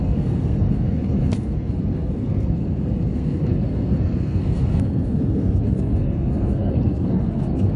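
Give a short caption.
Steady low roar of an Airbus A320-family airliner's engines and airflow, heard from inside the cabin at a window seat during the descent to landing.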